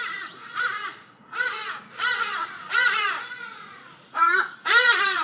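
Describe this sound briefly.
A large bird calling over and over.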